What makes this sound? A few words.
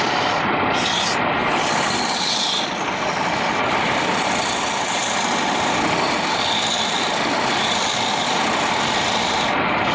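sandpaper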